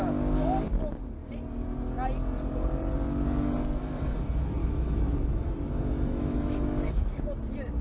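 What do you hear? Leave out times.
Onboard sound of a BMW rally car at stage speed, heard inside the cabin: the engine revs climb in pitch through the gears and drop between shifts and braking, over heavy road and tyre noise.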